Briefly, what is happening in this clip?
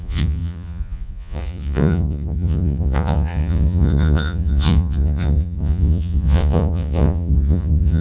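Repeated metallic clanks, knocks and clinks from hand work with tools on a manure spreader's floor conveyor chain and slats, over a steady low rumble.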